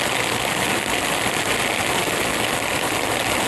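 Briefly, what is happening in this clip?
Steady ambient outdoor noise: an even hiss with dense, fine crackling.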